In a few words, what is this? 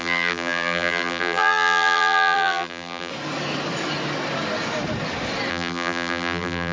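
voice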